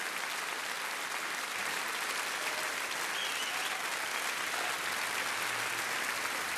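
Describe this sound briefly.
Large audience applauding.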